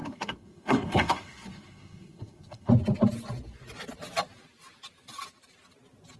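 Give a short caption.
Kitchen handling sounds: a metal spoon and plastic food containers clicking and knocking on a stone countertop as oats and yogurt are spooned into a plastic tub, in scattered sharp knocks.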